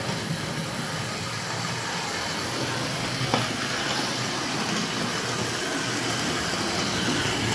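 Hornby Patriot Class OO gauge model steam locomotive running on its track: a steady motor hum and rumble of wheels on the rails. It grows a little louder near the end as the engine comes close, with a single click about three and a half seconds in.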